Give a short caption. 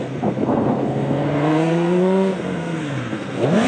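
Engine of a small open-wheel student race car running hard on a cone course.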